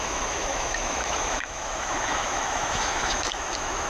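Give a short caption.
Insects trilling steadily at one high pitch over an even rushing hiss.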